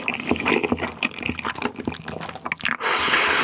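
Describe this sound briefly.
Close-miked eating of jjapaghetti black bean sauce noodles.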